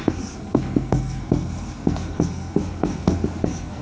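Dry-erase marker writing on a whiteboard: a run of short, irregular strokes and taps over a low steady hum.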